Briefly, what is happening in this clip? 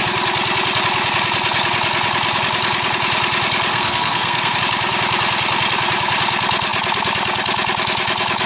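Kam LD 25 hp single-cylinder diesel engine running steadily with a fast, even knock, driving a water pump through flat belts.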